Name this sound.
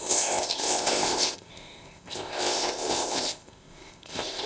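eating noodles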